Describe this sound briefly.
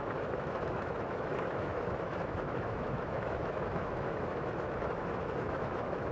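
Waterfall cascading over rocks into a pool.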